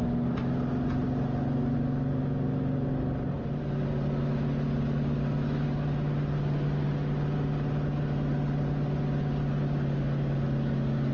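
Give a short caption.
Race truck's engine heard from inside the cockpit.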